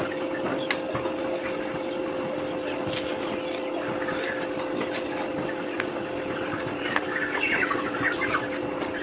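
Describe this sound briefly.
Sharp, scattered metallic clicks as locking pliers are clamped and worked on a steel-wire frame, over a steady electrical hum.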